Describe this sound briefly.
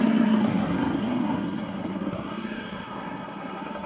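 A small work machine's engine runs steadily with a high steady whine, which the driver takes for a loose drive belt squealing.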